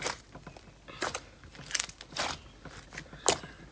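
Yellow banana split slime being squeezed and kneaded by hand, giving a string of short, irregular squelches.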